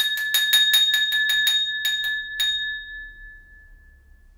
Sound effects > Other
Glass applause 21
glass, stemware, solo-crowd, cling, XY, person, clinging, Rode, FR-AV2, NT5, wine-glass, individual, applause